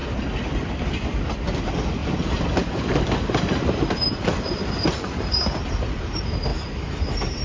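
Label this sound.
steam train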